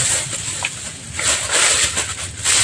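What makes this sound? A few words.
packaging rustle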